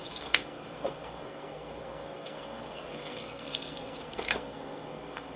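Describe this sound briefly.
A kitchen knife cutting along a striped jack's (shima-aji) backbone while it is being filleted: soft scraping against the bones and fins, with several sharp clicks.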